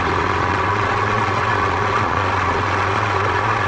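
Countertop blender motor running steadily at high speed, grinding tofu and soy milk into the creamy soup base for kongguksu.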